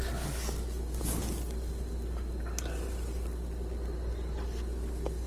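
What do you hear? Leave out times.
Steady low hum, with a few faint brief rustles and clicks.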